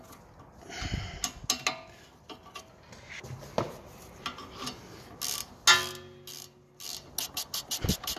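Ratchet wrench clicking as brake caliper bolts are tightened. Scattered metallic clicks and knocks come first, then an even run of about five clicks a second near the end.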